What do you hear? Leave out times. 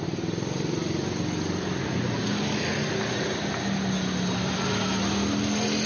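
Motorbike and scooter engines running in street traffic close by, a steady engine hum.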